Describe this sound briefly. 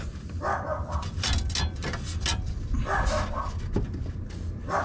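A dog barking repeatedly in short barks, mixed with knocks and rubbing from copper-joined water pipes being handled.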